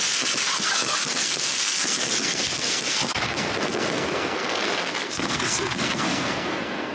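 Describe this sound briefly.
Fireworks display going off.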